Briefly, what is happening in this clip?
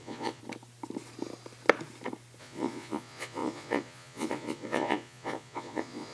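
Screwdriver driving a long screw into a Winchester 1892 double set trigger assembly, the screw compressing the trigger springs as it turns.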